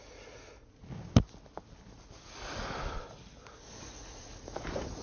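Small spinning reel on an ice-fishing rod being cranked, its gears whirring and clicking unevenly as a hooked fish is reeled up through the hole, with a sharp click a little under one and a half seconds in.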